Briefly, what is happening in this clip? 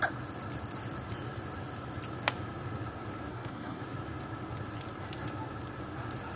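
A small wood fire, with a paper-and-stick effigy burning on it in an arched adobe fireplace, crackling with scattered sharp pops over a soft steady hiss.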